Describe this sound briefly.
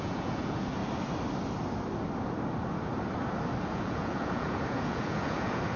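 Steady wash and low rumble of ocean waves.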